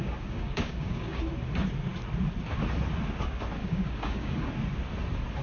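Vintage railway carriage running along the track, heard from its open end platform: a steady rumble of wheels on rails with a few sharp clicks.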